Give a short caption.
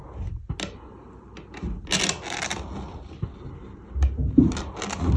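Irregular rubbing and scraping handling noise, with a few low knocks, as a video inspection scope's flexible camera cable is worked in a small hole in a ceiling.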